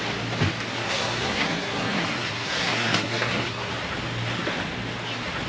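Sea water rushing and splashing along a Leopard 45 catamaran's hull under way, with wind on the microphone and a steady low hum underneath. A brief knock comes about half a second in.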